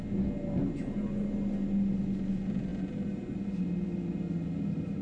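Sunrise Izumo 285-series electric sleeper train heard from on board while running: a steady rumble with a low hum, a second, lower hum joining about three and a half seconds in.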